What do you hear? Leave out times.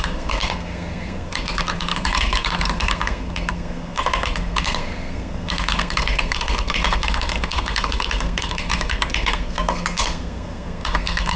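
Fast touch-typing on a Tofu 60 mechanical keyboard with a brass plate and lubed, filmed Everglide Dark Jade tactile switches under PBT OEM-profile keycaps: dense runs of key clacks broken by a few short pauses.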